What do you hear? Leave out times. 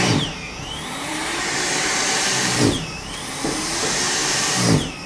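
Small snow thrower's motor running under load.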